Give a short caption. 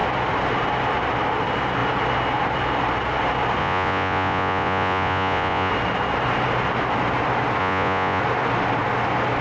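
Running sound inside a JR West 207 series 1000-subseries electric train, motor car KuMoHa 207-1001: a steady rumble of wheels and running gear with a steady hum.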